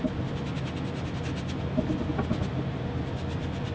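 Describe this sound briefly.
Paintbrush strokes spreading water-based polyurethane inside a plywood drawer box: soft scratchy rubbing with occasional light taps, over a steady low hum.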